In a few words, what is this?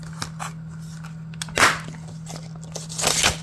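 Blu-ray case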